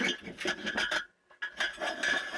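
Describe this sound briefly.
An aluminium ladder being handled and set up: a run of light metallic clanks, knocks and rattles, broken by a few short pauses.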